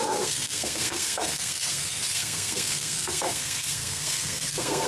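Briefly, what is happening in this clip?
Wooden spatula stirring and scraping cooked rice around a pan, a few strokes at a time in three spells, over a steady low sizzle of frying; salt is being mixed into the rice.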